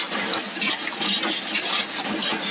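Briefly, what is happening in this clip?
Automatic snack packing machine running.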